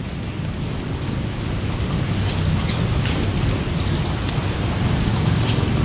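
Heavy tropical rain falling steadily, with scattered drips ticking; a low rumble underneath, and the whole sound grows gradually louder.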